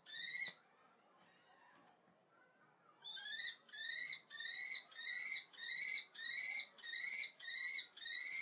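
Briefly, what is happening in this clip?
A kestrel calling.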